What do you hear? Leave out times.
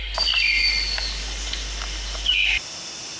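A bird calling in rainforest.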